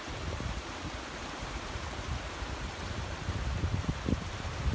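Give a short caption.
Small mountain stream cascading over boulders: a steady rush of running water.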